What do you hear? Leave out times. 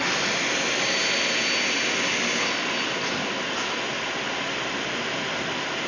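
Scotchman GAA-600 CNC upcut non-ferrous circular cold saw running an automatic cycle: a click.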